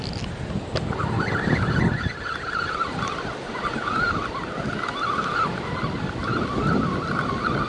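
Wind buffeting the microphone over surf washing on the beach, with a steady high-pitched buzz running underneath.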